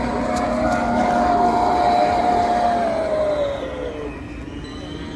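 A 1/10-scale RC pontoon boat runs at speed with the high whine of its electric-driven scale outboard motor, over the hiss of its spray. About three and a half seconds in, the whine falls in pitch and fades as the boat runs away.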